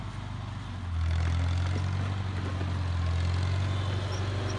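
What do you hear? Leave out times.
1949 Farmall Cub's small four-cylinder engine running with a strong, uneven low hum.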